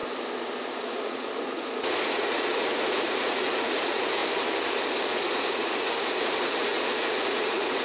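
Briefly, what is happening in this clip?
Test train rolling slowly through the station: an EF65 electric locomotive hauling 12-series coaches, with a D51 steam locomotive coupled tender-first at the rear hissing steam, its wheels running over the rails under a steady hum.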